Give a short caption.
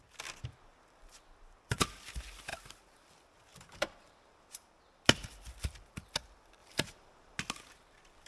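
Split firewood logs being tossed down onto the ground.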